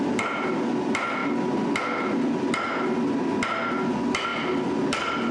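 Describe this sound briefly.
Hand hammer forging a red-hot steel torsion bar on a round steel plate used as an anvil.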